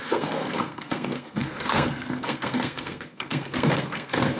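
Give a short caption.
Irregular clicks and knocks of a Sky+ HD DRX890 box's casing being handled as its internal unit is worked back into its case and clipped in. A few of the knocks are sharper than the rest.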